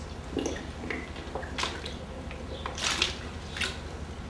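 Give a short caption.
Two people drinking from plastic water bottles: scattered faint crinkles and clicks of the thin plastic, with sips and breaths.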